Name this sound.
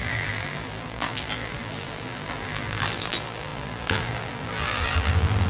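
hammer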